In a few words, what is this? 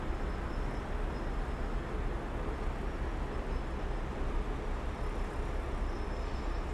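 construction machinery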